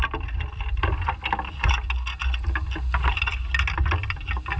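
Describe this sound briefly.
Sound of a boat at sea: a gusty low rumble, like wind buffeting the microphone, with many sharp knocks and slaps.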